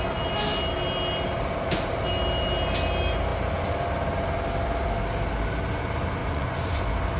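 Steady drone of workshop machinery with a constant hum, and short sharp hisses of compressed air from an air hose: three about a second apart early on and two more near the end.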